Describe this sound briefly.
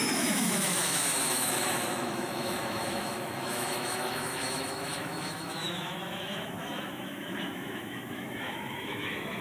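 Electric ducted fan of a large radio-control model jet (JETFAN-120 PRO with an HET 800-series brushless motor) under power: a continuous whine that swoops up and down in pitch several times as the jet makes fast passes and climbs.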